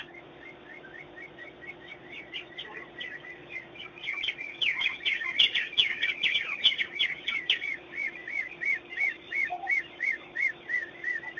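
A pack of African wild dogs twittering: high, bird-like chirps repeated two to three times a second, crowding into many overlapping voices in the middle and thinning to one regular series near the end.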